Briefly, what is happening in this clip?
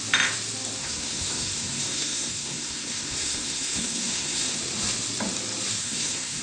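Chopped onion and garlic sizzling steadily in hot oil in a non-stick frying pan, stirred with a wooden spoon that scrapes and taps against the pan now and then.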